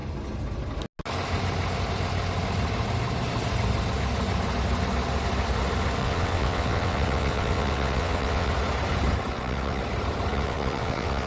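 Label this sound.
truck engine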